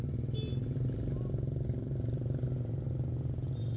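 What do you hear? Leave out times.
Motorbike engine idling steadily, a constant low pulsing hum.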